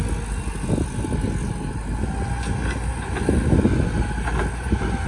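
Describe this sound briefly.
JCB JS205 tracked excavator's diesel engine working hard as the machine digs and swings, with occasional knocks from the bucket and soil.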